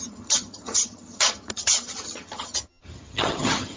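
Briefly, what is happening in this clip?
Foam packing being pulled and peeled off a bicycle frame: quick, sharp rustles and scratches.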